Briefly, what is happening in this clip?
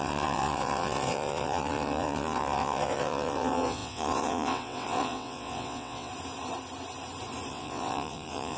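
Brazing torch flame hissing steadily while copper refrigerant pipe is brazed at a replacement compressor.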